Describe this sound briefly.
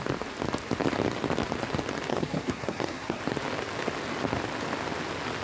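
Heavy rain falling steadily, with many sharp clicks of close drops striking nearby.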